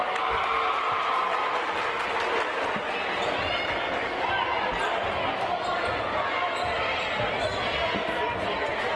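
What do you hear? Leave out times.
A basketball dribbling on a hardwood gym floor, with many spectators talking at once in a steady, echoing hall.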